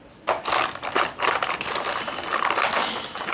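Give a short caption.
Plastic felt-tip markers clattering against each other as a hand rummages through a pencil case full of them.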